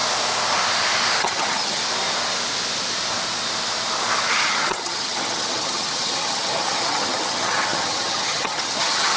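A baseball smacking into a catcher's mitt three times, each catch a sharp pop, roughly three and a half seconds apart, as pitched change-ups are caught, over a steady hiss.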